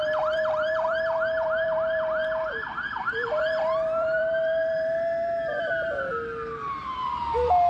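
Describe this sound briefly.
Ambulance siren passing.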